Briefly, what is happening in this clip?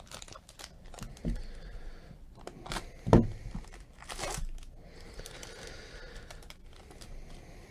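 Bowman Chrome trading cards handled with cotton-gloved hands: slick chrome cards sliding and clicking against each other with papery rustling as the stack is flipped to the next card.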